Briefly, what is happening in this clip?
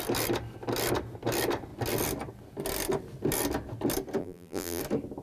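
Hand ratchet with an extension and socket clicking in quick runs as the bolts holding a GE washer transmission to the tub bottom are unscrewed.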